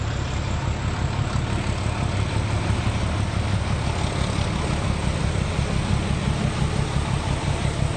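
Steady loud rumble of a running train, fading in at the start and cutting off abruptly at the end.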